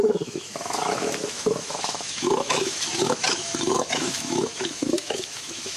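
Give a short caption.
Flanged male orangutan calling.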